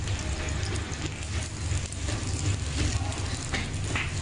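A steady, low mechanical hum, like a motor or engine running, with faint light taps and rustles above it.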